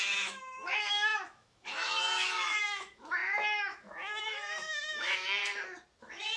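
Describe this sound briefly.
Several domestic cats meowing loudly over and over, long drawn-out meows following one another closely. After a short pause, a few more meows come over a low steady hum.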